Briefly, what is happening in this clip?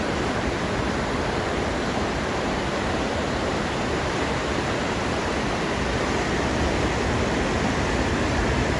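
Ocean surf breaking on the beach.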